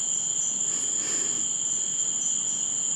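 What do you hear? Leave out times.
Steady, high-pitched chorus of night insects, two pitches held without a break.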